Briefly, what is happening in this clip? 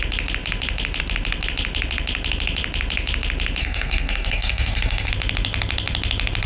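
Fast, continuous typing on a Tester68 mechanical keyboard with linear switches lubed with Krytox 205g0, a dense run of key strikes.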